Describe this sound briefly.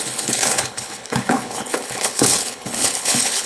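Plastic wrap on a cardboard box being slit with a blade and pulled off, crinkling and crackling in irregular bursts with a few sharp snaps.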